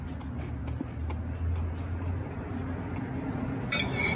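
A metal fork clinks against a ceramic plate twice near the end, each clink sharp with a short ring.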